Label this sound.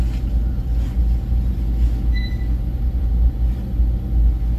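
room hum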